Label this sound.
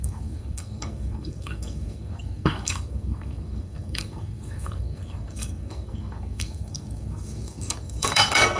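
chewing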